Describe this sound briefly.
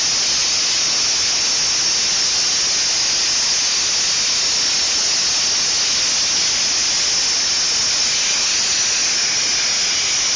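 Plasma cutter's arc and air jet making a loud, steady hiss as it cuts through metal plate.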